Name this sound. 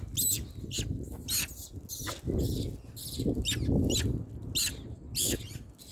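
rustling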